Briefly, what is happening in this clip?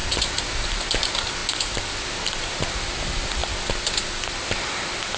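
Typing on a computer keyboard: a run of faint, irregular key clicks.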